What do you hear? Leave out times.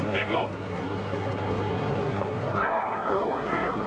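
Piston engine and propeller of a single-engine light aircraft running in a steady drone as it taxis and rolls for takeoff.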